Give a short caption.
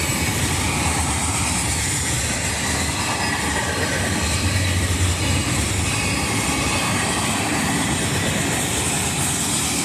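Freight cars of a fast mixed freight train rolling past, loud and steady. Steel wheels clatter over the rail, with a steady high whine above the rumble.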